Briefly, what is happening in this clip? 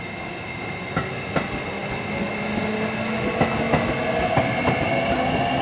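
JR East E653-series electric train pulling away from a station. Its motor whine rises steadily in pitch as it accelerates.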